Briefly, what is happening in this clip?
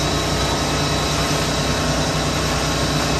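A wake-surf tow boat's inboard engine running at a steady speed, one constant drone with no change in pitch, over the rush of water from the boat's wake.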